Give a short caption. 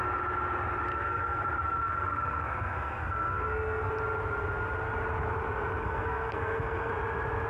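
Boeing KC-135 tanker's four CFM F108 turbofan engines running with a steady rumble and whine.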